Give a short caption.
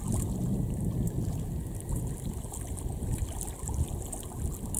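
Wind buffeting the microphone in uneven gusts.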